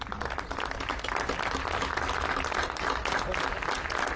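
Audience applause, many hands clapping, breaking out suddenly and holding steady.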